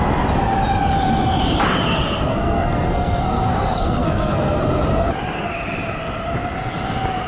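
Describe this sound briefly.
Electric go-kart's motor whining, its pitch rising and falling as the kart speeds up and slows through corners, over the rumble of the kart on the track, heard from onboard.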